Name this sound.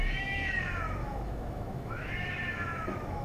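cat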